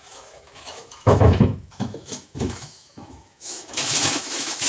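Wires being handled and twisted together in a bathroom exhaust fan's metal wiring box: a few light knocks, the loudest about a second in, then steady rustling near the end.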